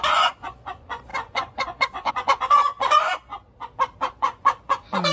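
Hen cackling: rapid clucks about five a second, broken by a few long drawn-out calls, the loudest near the end. The keeper takes it as the hen announcing an egg on the way.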